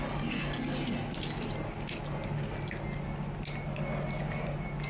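Fried chicken being pulled apart by hand: soft wet squishing with scattered small crackles and a few sharper clicks.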